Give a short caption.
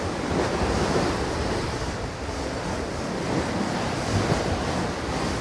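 Sea water washing and lapping, with wind buffeting the microphone.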